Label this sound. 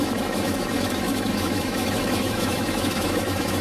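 aircraft engine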